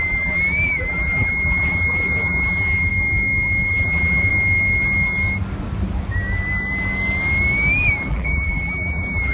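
Two long, high, steady whistle notes blown on a small hand-held wind instrument. Each note starts a little low, slides up, lifts briefly and then holds. The first breaks off about five and a half seconds in, and the second starts less than a second later. Water sloshes faintly underneath.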